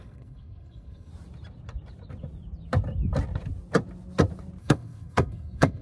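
Plastic hubcap being pressed onto a car's alloy wheel, its retaining clips snapping into the rim. The snaps are quiet at first, then from about halfway come as a run of sharp, loud snaps about twice a second as the hands work around the edge.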